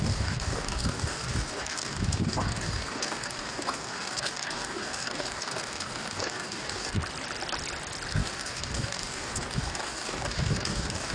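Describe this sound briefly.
Spring water trickling steadily from a rock ledge and splashing into a pond.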